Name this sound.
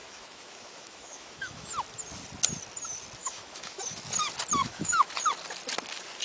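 puppy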